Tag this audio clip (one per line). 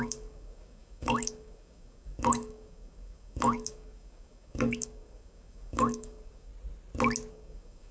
water
tap
drip
sink
liquid
dripping